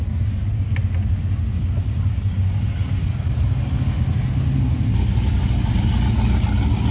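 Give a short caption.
Modified street cars cruising slowly past one after another at close range, their loud engines running with a deep, steady exhaust note; the first is a sedan with a supercharger sticking up through its bonnet.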